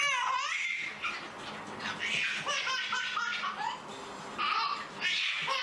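A baby laughing in repeated bursts of high giggles and squeals, with short gaps between them.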